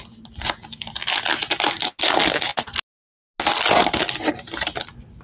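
Foil trading-card pack wrapper crinkling and tearing as it is ripped open by hand, in a run of crackly bursts with a short break about three seconds in.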